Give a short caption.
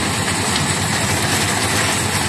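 Rice combine harvester's engine running steadily as it works the paddy, an even, unbroken drone.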